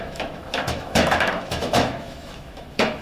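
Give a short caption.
Table football being played: the ball is struck by the rod figures and knocks against the table, an irregular run of sharp clacks and thuds.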